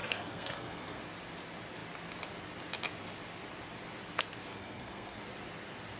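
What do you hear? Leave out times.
About ten sharp metallic clinks at irregular intervals, each with a brief high ring, as steel half-shaft and CV-joint parts are handled and knocked together during assembly.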